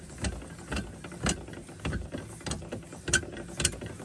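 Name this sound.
lifting ratchet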